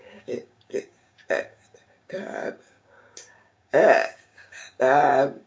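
A woman's voice making short, unclear vocal sounds rather than words: several brief syllables, then two longer, louder ones near the end.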